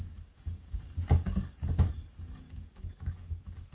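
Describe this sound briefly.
Hands pressing and tapping a stacked block of polymer clay on a craft mat to square it up: soft, irregular low thumps with a few light taps.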